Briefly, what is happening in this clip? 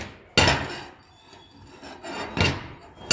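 Flat steel bars slid and set down on a hard workbench top.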